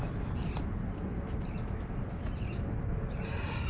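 Outdoor ambience on a fishing pier: steady wind rumble on the microphone with small birds chirping in quick repeated notes, and a louder, harsher call-like sound lasting under a second near the end.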